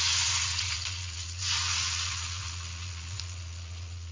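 Hot mustard-oil tempering (tadka) with nigella seeds, mustard seeds and asafoetida sizzling as it is poured over raw mango slices. The sizzle is strongest in the first second and a half, then dies down.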